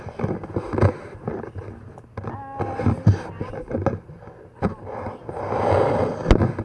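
Knocks and handling noise of someone rummaging in a wooden cabin drawer. A rustling noise swells near the end and is cut by one sharp knock.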